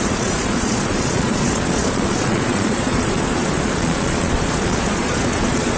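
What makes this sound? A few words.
insect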